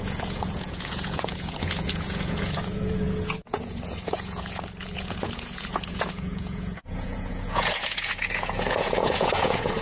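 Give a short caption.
A car's tyre rolling onto and crushing plastic toys, a toy car among them: crackling, snapping and crunching plastic over the car's steady idling engine.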